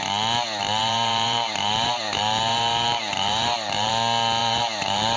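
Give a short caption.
Stihl MS 070 two-stroke chainsaw sawing a squared gmelina timber lengthwise under load.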